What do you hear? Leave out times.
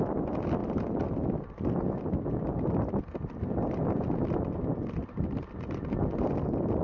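Wind buffeting the microphone during a bicycle ride on an asphalt path, with steady rolling noise and frequent small rattles and clicks from the bike.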